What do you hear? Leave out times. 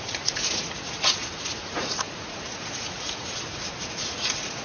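Paper pages of a small handmade booklet rustling and crinkling as hands fold and handle them, in short irregular crackles.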